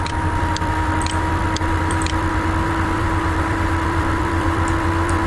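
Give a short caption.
Scattered computer mouse clicks with a few duller knocks, over a steady electrical hum and hiss.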